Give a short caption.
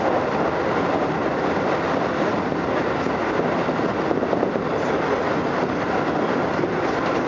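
Running noise of a Keikyu New 1000 series electric train at speed, heard from inside the car: a steady rumble of the wheels on the rails.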